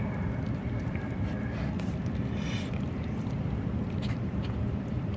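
Chopsticks stirring and mixing sauce-coated instant cup noodles, with a few soft clicks and squishes over a steady low hum.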